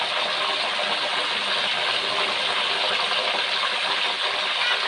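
Banana slices deep-frying in a wok of hot oil, with a steady, dense sizzle. Water from the spooned-in garlic-and-salt seasoning is still boiling off. Frying goes on until this sizzling stops, the sign that the chips are dry and crisp.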